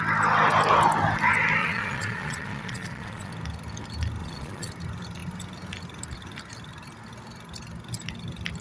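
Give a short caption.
Light metallic jingling and clicking from the dog's leash and collar hardware over a steady low hum.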